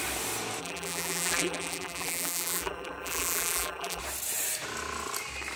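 Airbrush spraying paint in several short bursts of hiss.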